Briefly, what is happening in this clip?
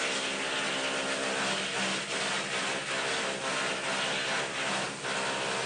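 Skorpion 350 EB4 drum wood chipper and its chip blower running loud and steady, with a constant machine hum and rush of air, and irregular sharp cracks and clatter throughout as wood offcuts are chipped.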